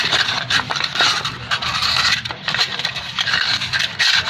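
1000-grit sandpaper rubbed against the metal of a Toyota Avanza brake wheel cylinder, making a run of uneven scraping strokes. The sanding takes dirt and rust off the cylinder before new rubber cups go in.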